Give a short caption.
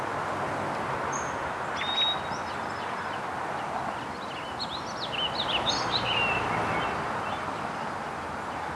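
Outdoor ambience.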